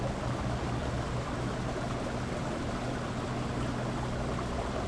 Wedgewood St, Burnaby, BC, Canada - Early July morning. A bird, some planes, and a dog.